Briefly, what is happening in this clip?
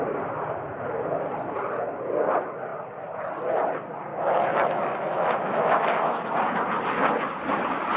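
F/A-18C Hornet's twin General Electric F404 turbofan engines in display flight.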